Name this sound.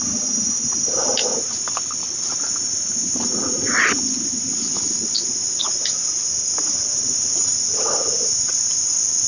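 insects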